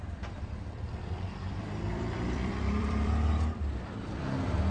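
Tuk tuk (auto-rickshaw) engine running under the passenger, pulling up through the revs, dipping briefly about four seconds in, then picking up again.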